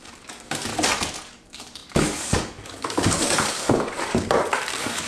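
Cardboard packaging scraping and rustling as a cardboard divider is pulled out of a shipping box, with bubble-wrapped metal parts crinkling underneath. The rustling is irregular, with a few sharp knocks about two to four seconds in.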